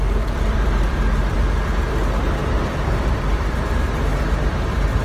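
Semi truck's diesel engine running steadily with a deep, low rumble, the tractor manoeuvring at low speed.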